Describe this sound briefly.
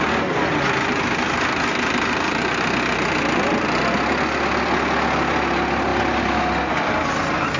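Farm tractor's diesel engine running steadily while it works a front loader, its pitch rising and falling as the throttle changes.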